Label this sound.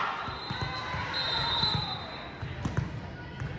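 volleyball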